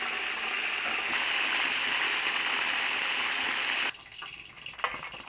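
Chicken pieces sizzling as they deep-fry in a large pot of oil, a loud steady hiss. It cuts off suddenly about three and a half seconds in, leaving a few light metal clicks.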